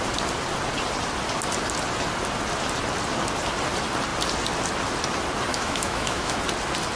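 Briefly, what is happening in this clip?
Steady rain falling, an even hiss dotted with many sharp ticks of single drops landing.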